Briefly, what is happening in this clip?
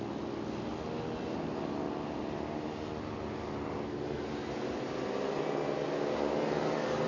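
Racing ATV (quad bike) engines revving up and down as the quads lap an asphalt circuit, the pitch rising and falling with each gear change and corner.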